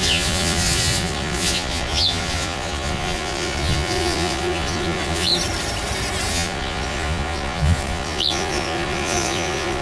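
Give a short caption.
Bumblebees buzzing among the flowers, a faint low hum that comes and goes. A few short high chirps are scattered through it.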